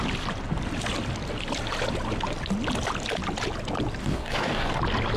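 Water splashing and sloshing against a small boat's hull as a hooked fish thrashes at the surface and is grabbed by hand, with many irregular small splashes over a steady lapping of water.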